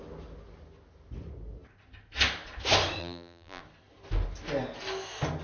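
Lift doors sliding shut with a low rumble, followed by door noises in a hallway: two sharp swishes about half a second apart and then a dull thump.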